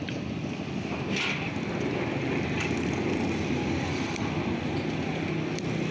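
Street traffic noise: vehicle engines running steadily on the road, with one short sharp clatter about one and a half seconds in and a few light clicks.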